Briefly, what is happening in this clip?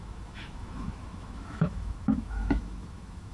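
Hands handling a heavy yellow Qinan agarwood cutting board.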